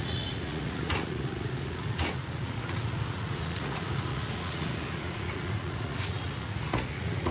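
Cleaver chopping roast pork on a wooden chopping block: a few sharp, separate knocks spread out over several seconds. Under it runs a steady low rumble of street traffic.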